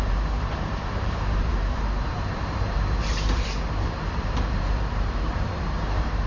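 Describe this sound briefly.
Singapore MRT train running, a steady deep rumble of wheels and motors heard from inside the carriage.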